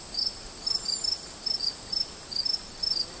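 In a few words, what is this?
cricket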